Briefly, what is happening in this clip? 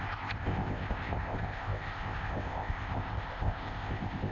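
Steady rush of wind over the microphone and tyre noise from a road bicycle being ridden along.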